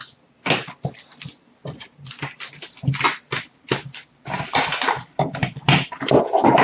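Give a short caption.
Handling of a small white cardboard card box.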